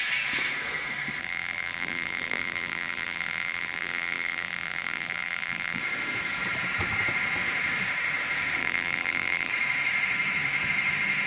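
Sound decoder of an N gauge Fleischmann BR 110 electric locomotive model playing electric-locomotive running sounds through its tiny speaker as the model moves along the track: a steady high-pitched whine over a hiss, growing slightly louder about halfway through.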